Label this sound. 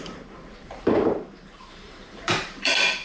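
cutlery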